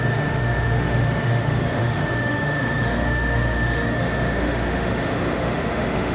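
Steady room tone of running equipment: a low mechanical hum and air noise with a thin, constant high whine over it.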